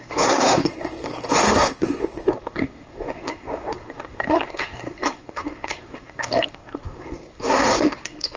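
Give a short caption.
Close-up eating and handling sounds from a cup-noodle meal: a paper lid peeled off a cup of instant noodles, chopsticks clicking against the foam cup, and crunchy bites and chewing. A few loud rustling bursts stand out.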